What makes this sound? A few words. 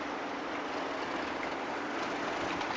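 train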